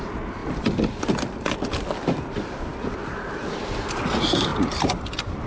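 Irregular knocks and clunks of fishing gear being handled on a plastic kayak, with a steady low rumble underneath.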